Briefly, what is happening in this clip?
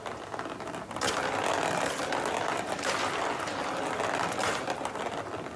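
A small plastic ball rattling as it rolls around the plastic track of a cat's circular ball-track scratcher toy, batted along by a cat's paw. The rolling starts and stops several times.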